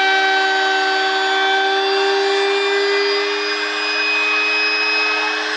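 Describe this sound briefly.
Router motor running with a steady high tone while the bit cuts wood in a tenoning jig.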